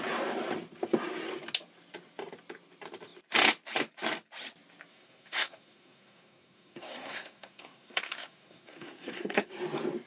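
A curved sheet hopper piece being handled and turned over on a workbench: irregular rubbing and scraping, with a quick cluster of loud, sharp knocks about three and a half to four and a half seconds in.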